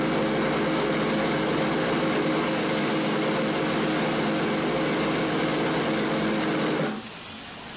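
A motor vehicle engine running steadily under a loud rushing hiss, which drops away sharply about seven seconds in; choir singing starts at the very end.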